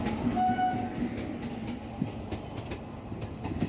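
Electric-hauled passenger train running past along the platform: a steady rumble with wheels clacking over the rail joints, and a brief thin squeal about half a second in.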